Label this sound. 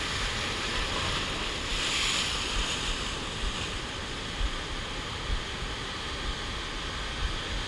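ocean waves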